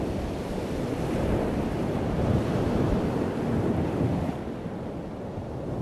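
Ocean surf breaking: a steady rushing wash of waves that swells in the middle and grows duller near the end.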